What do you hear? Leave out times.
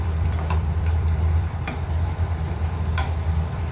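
Stir-frying in a pan: irregular light clicks and taps of a utensil against the pan over a steady low hum.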